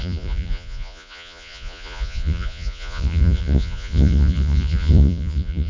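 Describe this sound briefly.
A small mountain trickle of water running over rocks, a steady splashing hiss.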